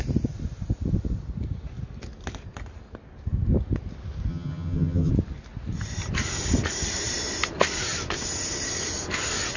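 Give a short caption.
Vinyl inflatable kayak being handled and inflated.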